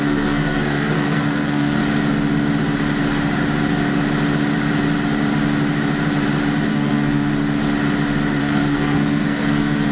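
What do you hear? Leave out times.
Cessna 172's engine and propeller drone in cruise flight, a steady hum.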